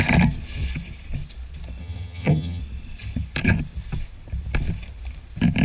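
Brush and branches swishing against a person pushing through dense scrub on foot, in irregular bursts, with a sharp snap about two and a half seconds in and a steady low rumble underneath.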